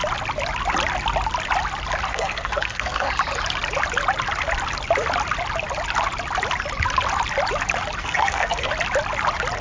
Dans le lit du Sierroz, Aix-les-Bains, France - Sur une pierre
Le débit du Sierroz est actuellement très faible, pas de problème pour se déplacer les pieds dans l'eau avec des sandales de plage. ZoomH4npro posé sur une pierre au milieu de l'eau.
France métropolitaine, France, July 2022